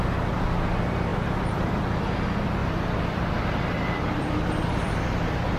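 Steady road traffic noise with a low, even engine hum.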